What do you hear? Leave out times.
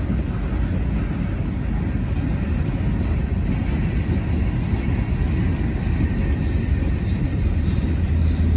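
Norfolk Southern freight train's cars rolling past on the track.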